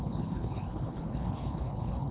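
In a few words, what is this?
insects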